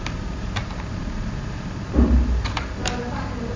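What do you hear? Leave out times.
Computer keyboard being typed on: scattered, irregular keystroke clicks over a steady low hum.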